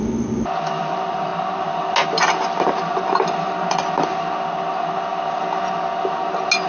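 Stainless steel mixing bowl clinking and knocking against a countertop as it is handled and tipped to turn out bread dough: a handful of clinks about two to four seconds in and one more near the end, over a faint steady hum.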